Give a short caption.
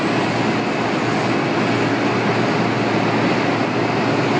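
Steady, loud rushing noise of a poultry evisceration line: water sprays rinsing chicken carcasses on an overhead shackle conveyor, mixed with the line's machinery running.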